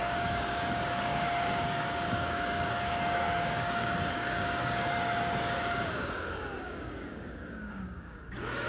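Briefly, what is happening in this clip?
HomeRight electric paint spray gun's motor running with a steady whine.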